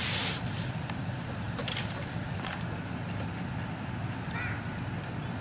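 Work noises of roll roofing being handled and an aluminium stepladder being climbed down: a brief rustle about half a second in, then a few sharp clicks and knocks, over a steady outdoor background hum.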